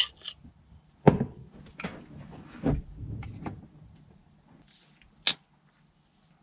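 Kitchen handling sounds: a metal spoon scraping and clinking in a glass jar of thick honey, and knocks of glass set down on a wooden counter, the loudest about a second in and again about two and a half seconds in. A single sharp clink comes later.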